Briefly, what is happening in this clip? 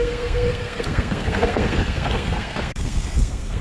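Mountain bike riding down a dirt trail.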